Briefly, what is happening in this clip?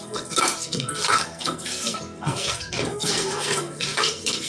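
Hand rubbing puti fish with salt and turmeric in a stainless steel bowl: irregular wet squishing and scraping of the fish against the metal bowl.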